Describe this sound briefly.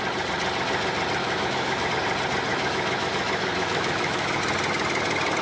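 Diesel tractor engine idling steadily, just after starting.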